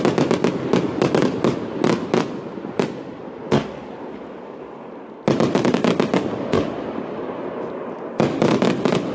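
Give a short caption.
Celtic Fireworks 'It's Showtime' 100-shot cake firing.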